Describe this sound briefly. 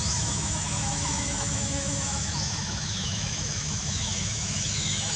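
Forest ambience.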